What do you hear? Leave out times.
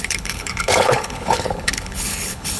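Aerosol spray-paint can hissing in short bursts over a stencil, with three sharp clicks as the loudest sounds in between.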